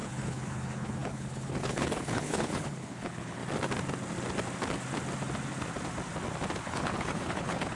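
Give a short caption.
Car engine running on the road, heard from an open-topped car with wind buffeting the microphone.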